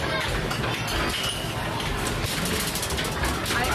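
Basketballs being shot in a Skee-Ball Super Shot arcade basketball machine, thudding and clattering over and over against the hoop and backboard during timed play, over arcade noise and voices.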